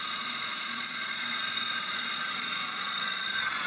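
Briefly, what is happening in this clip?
Magic Pie brushless hub motor spinning up with no load.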